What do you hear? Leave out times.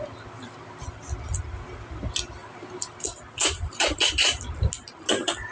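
Close-miked eating sounds.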